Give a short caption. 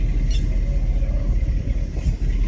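Steady low rumble.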